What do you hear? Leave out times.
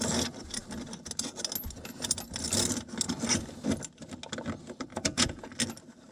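A new kitchen mixer tap's fixing being tightened up from under the sink with a hand tool.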